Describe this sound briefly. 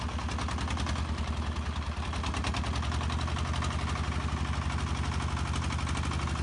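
Exposed single-cylinder diesel engine of a homemade farm truck running under load with a fast, even knocking beat.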